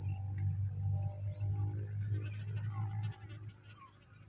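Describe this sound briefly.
Rural morning ambience dominated by an insect trilling in one steady, high-pitched tone, over a low rumble.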